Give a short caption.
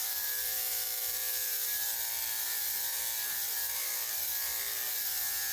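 Electric dog clippers fitted with a #3 3/4 blade running with a steady buzz while trimming a small dog's coat.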